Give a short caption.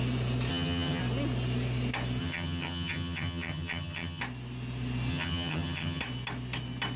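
Chipping hammer striking a fresh stick-weld bead on steel to knock off the slag.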